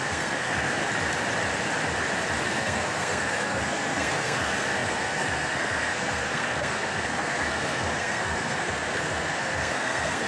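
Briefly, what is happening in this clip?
Fast-flowing river rushing steadily over rocks.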